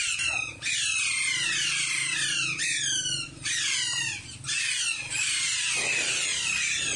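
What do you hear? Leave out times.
Many small birds chirping and squawking at once: a dense, continuous chatter of short falling calls.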